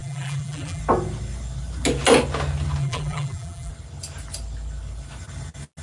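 Clicks and knocks of grooming tools being handled on a grooming table, the sharpest about two seconds in, over a low steady hum.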